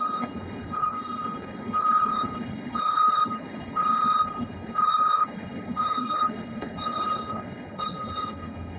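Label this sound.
backup alarm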